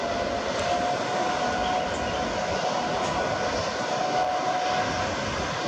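Boeing 787-8's Rolls-Royce Trent 1000 turbofans at takeoff thrust during the takeoff roll: a loud steady roar with a fan whine that rises slightly, then holds steady.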